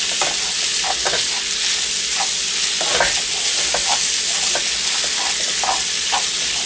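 Floured chicken breasts searing in melted butter in a frying pan: a steady sizzle with short crackles every second or so.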